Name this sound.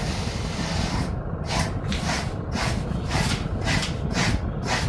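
grooming brush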